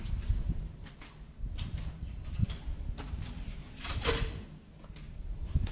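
Footsteps on a bare concrete hallway floor with camera-handling rumble, as the person walks along. There are irregular knocks and clicks, the sharpest a little after four seconds in.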